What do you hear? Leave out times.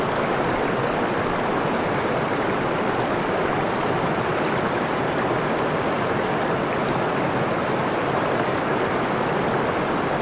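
Steady, even rush of running water, as from a stream.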